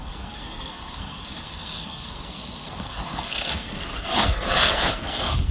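Arrma Typhon 6S RC buggy driving across grass: a faint high motor whine, then a louder rush of tyres tearing through the grass about four seconds in, lasting about a second.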